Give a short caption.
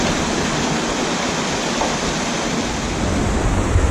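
Canal lock paddle gear being wound with a windlass.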